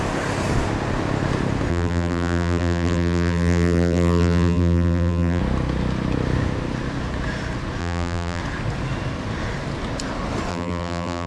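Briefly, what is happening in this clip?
Motor vehicles passing on the road.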